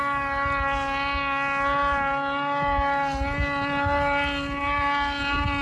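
Snowmobile engine held at steady high revs, a constant buzzing drone, with wind buffeting the microphone.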